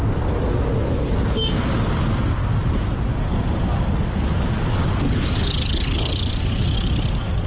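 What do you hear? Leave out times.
Road traffic on a busy city road: a steady, loud low rumble of passing vehicles.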